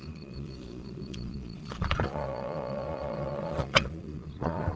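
A click about two seconds in, then a small electric motor whines at a steady pitch for under two seconds and stops with another sharp click, over a low rumble; a few more clicks come near the end.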